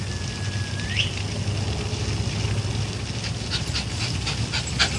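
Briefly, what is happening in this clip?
Steady low outdoor hum with a short rising squeak and a few faint clicks.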